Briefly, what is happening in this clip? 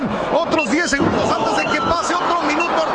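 Voices talking over crowd noise, with many sharp thuds of wrestlers hitting the ring canvas and cage.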